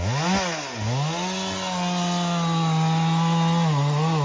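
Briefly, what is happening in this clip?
Large professional two-stroke chainsaw running at high revs while cutting through wood, its pitch dipping and recovering again and again under load.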